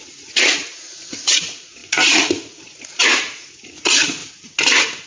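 A spatula scraping and knocking against a wok as a large batch of fried rice is stir-fried, a sharp stroke about every second. A brief steady hum sounds near the end.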